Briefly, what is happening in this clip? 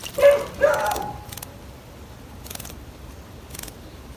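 Bananaquit bathing in a shallow metal dish of water: scattered short splashes and flicks.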